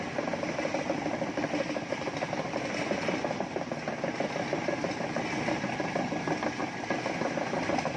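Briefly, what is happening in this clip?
Sumitomo crawler excavator travelling on a dirt track: its diesel engine running steadily under the continuous rapid clanking and rattling of its steel tracks.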